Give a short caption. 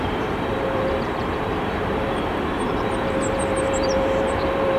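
Boeing 787-9 Dreamliner with Rolls-Royce Trent 1000 turbofans on final approach and flare.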